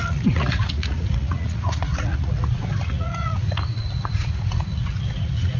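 Two short, high squeaky calls from a young long-tailed macaque, one right at the start and another about three seconds later, over a steady low rumble.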